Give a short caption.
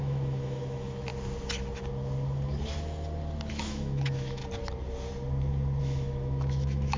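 New Flyer C40LF transit bus's natural-gas engine heard from inside the cabin.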